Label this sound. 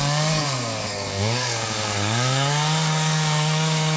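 chainsaw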